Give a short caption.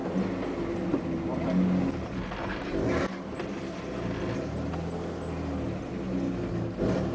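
Pickup truck engine running under load while driving through deep mud.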